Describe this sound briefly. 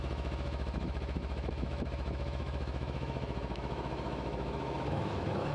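Kawasaki Ninja 300's parallel-twin engine idling steadily.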